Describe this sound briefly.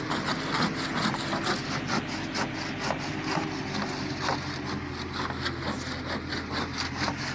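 Diesel engine of heavy site machinery running steadily, with many short knocks and clicks over the hum.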